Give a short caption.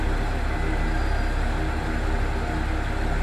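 An ET127-series electric multiple unit standing at a station, its onboard equipment giving a steady hum with several constant tones.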